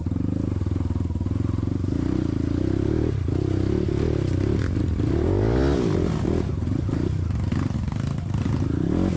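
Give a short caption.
Motorcycle engine running steadily, its pitch rising and falling a couple of times as it revs.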